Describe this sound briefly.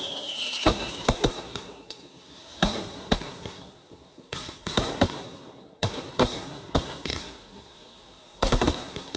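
Aerial fireworks display: a dense, continuous barrage of shell bursts and rapid crackling bangs.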